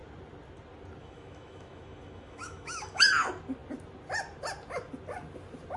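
Twenty-five-day-old schnoodle puppies giving a run of short, high-pitched yips and whines, starting about two seconds in. The loudest call comes near the middle, followed by a string of shorter ones.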